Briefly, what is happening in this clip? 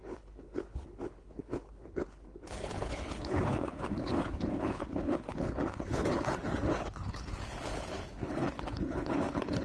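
Shaved ice being bitten and chewed, close to the microphone: a dense run of crisp, crackly crunches.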